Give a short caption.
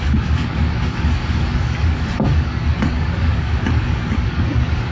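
Wooden parts knocking on each other and on a wooden workbench as poplar frame layers and a wooden clamp disc on a threaded rod are handled and set in place.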